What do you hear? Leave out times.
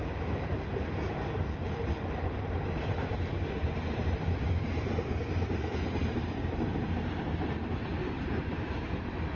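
Coal hopper cars of a freight train rolling past, a steady, loud rumble of steel wheels on the rails with close-set clatter over the joints.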